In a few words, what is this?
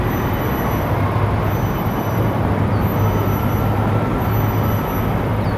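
traffic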